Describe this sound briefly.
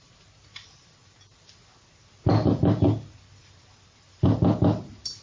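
Spatula knocked against the rim of a NutriBullet blender cup to shake off cream cheese. A couple of light clicks.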